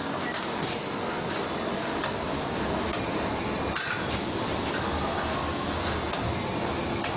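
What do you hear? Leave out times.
Steady factory-floor background noise with scattered sharp knocks and clatter.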